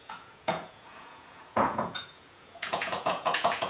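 A glass measuring cup set down on the counter with one loud knock about two seconds in, then a metal spoon stirring in a ceramic mug, clinking quickly and evenly against its sides, about six clinks a second.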